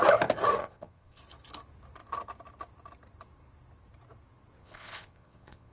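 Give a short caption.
Clicks, taps and plastic clatter as acrylic cutting plates, a metal snowflake die and glitter cardstock are handled on a hand-cranked Sizzix Big Shot die-cutting machine. The plate sandwich is cranked through the machine's rollers.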